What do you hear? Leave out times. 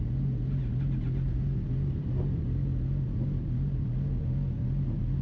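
Sport motorcycle engine idling steadily.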